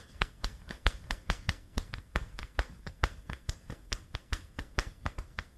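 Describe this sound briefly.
Long acrylic fingernails tapping on the elastic underband of a sports bra.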